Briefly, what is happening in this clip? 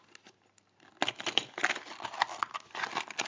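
Clear plastic blister packaging crinkling and crackling as a padlock is worked out of it by hand, in two spells of irregular crackles with a short pause between them.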